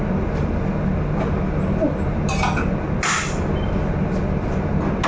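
A few sharp metallic clanks of stainless steel cooking pots and lids on a gas stove: one about two and a half seconds in, another a second later, and one near the end, over a steady low kitchen rumble.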